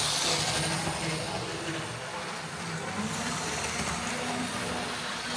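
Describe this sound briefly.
OO gauge Tri-ang Class 31 model diesel locomotive running around the layout.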